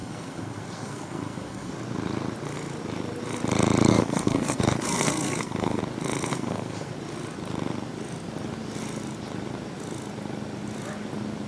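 Domestic ginger cat purring steadily, close to the microphone. About three and a half seconds in, a loud rustling lasts for about two seconds.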